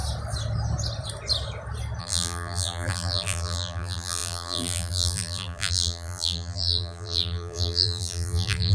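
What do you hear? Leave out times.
Many small birds chirping continuously in a busy chorus, over a low steady rumble.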